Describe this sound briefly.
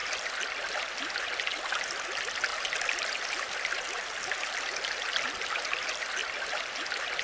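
Aquarium air bubbles rising and breaking at the water surface: a steady bubbling and trickling made of many tiny pops over an even water hiss.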